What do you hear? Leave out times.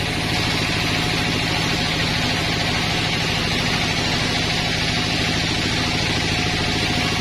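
Band sawmill running steadily while its blade saws lengthwise through a log.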